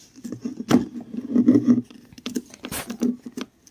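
Plastic Shin Godzilla action figure being handled and its leg joint twisted: irregular rubbing and tapping with a few sharp clicks, the loudest about one second and three seconds in.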